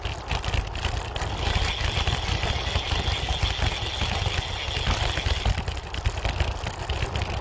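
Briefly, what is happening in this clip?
Bicycle riding fast over a rippled dirt road: wind buffeting the handlebar-mounted microphone and a steady rattly tyre rumble.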